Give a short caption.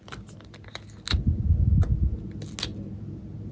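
Hands working sticky glitter slime and a plastic palette: irregular sticky crackles, small clicks and squishes, with several dull low thumps, over a faint steady low hum.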